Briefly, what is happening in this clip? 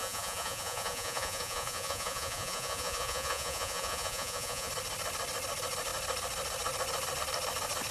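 Jensen live steam engine with a #20 cylinder on a 3-inch boiler running under steam.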